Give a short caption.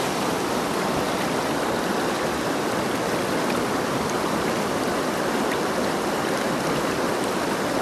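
Small rocky mountain stream rushing over stones in whitewater: a steady, even rush of water.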